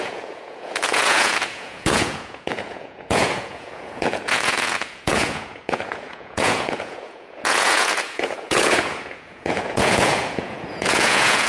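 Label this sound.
fireworks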